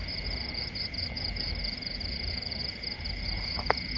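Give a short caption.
Night insect chorus with a cricket-like trill: a continuous, finely pulsing high-pitched chirring with a weaker steady lower tone beneath it. Scattered faint clicks and rustles come and go over it.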